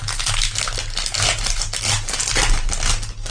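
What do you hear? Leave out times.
Foil wrapper of a Magic: The Gathering play booster pack being torn open and crinkling as the cards are slid out.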